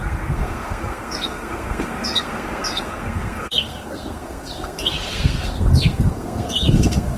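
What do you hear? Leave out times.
Garden songbirds calling.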